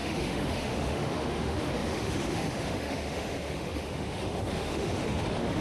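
Sea surf washing up the beach, with wind buffeting the microphone; a wave swells loudest near the end.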